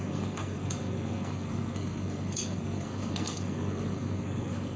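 Labrador eating dry kibble from a stainless steel bowl: a few sharp crunches and clinks, spaced a second or two apart, over a steady low hum.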